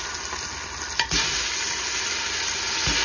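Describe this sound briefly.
Curry paste frying in hot grapeseed oil in a steel pot, a steady sizzle.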